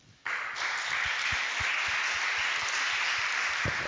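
Audience applause that breaks out suddenly about half a second in and continues steadily.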